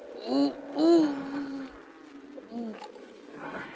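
A wounded man, played by a voice actor, groans and cries out in pain as a stinging dressing goes on his leg wounds. There is a long strained cry about half a second in and a shorter groan near three seconds.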